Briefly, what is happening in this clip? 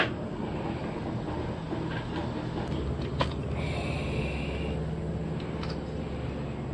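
A steady low mechanical rumble.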